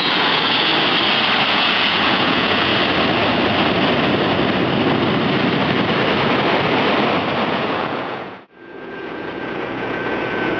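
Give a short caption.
Twin-engine jet airliner's engines running loud as it comes in low to land and passes close by.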